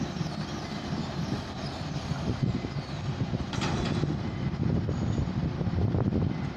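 Busy port noise: a steady low mechanical rumble, with a sharp metallic clank about three and a half seconds in and another near the end.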